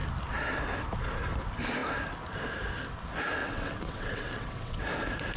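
A cyclist breathing hard while riding uphill, a loud breath about every second and a half, over a steady low rumble of wind on the microphone.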